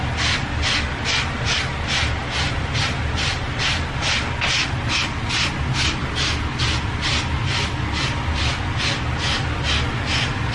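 Hairbrush bristles scraping through short hair in quick, regular strokes, about two or three a second, over a steady low hum.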